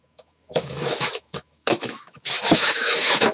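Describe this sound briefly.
A taped cardboard shipping case being cut open and unpacked: irregular scraping, rustling and knocking of cardboard.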